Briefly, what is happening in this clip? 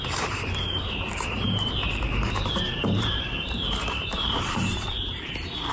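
Occasional thumps and light rustling as Hahnemühle Sketch & Note paper notebooks are handled and set down on a table: four distinct knocks.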